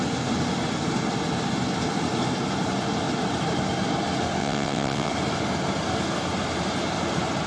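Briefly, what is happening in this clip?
Darshan 9000 combine harvester running steadily while harvesting: its diesel engine and threshing machinery working under load as it drives through the crop.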